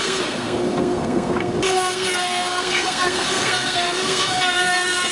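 Porter-Cable plunge router running with a steady high whine as its bit cuts a circular groove in plywood, with the rough hiss of the cut over it. The sound changes abruptly about two seconds in.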